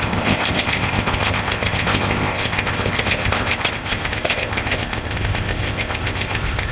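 Kubota KX101 mini excavator's diesel engine running and picking up just after the start as the machine moves, with a fast, uneven clatter of clicks over the engine hum.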